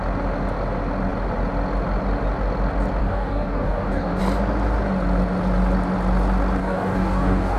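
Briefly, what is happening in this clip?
Diesel engines of M1117 armored security vehicles running.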